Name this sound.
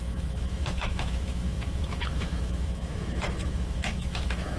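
keyboard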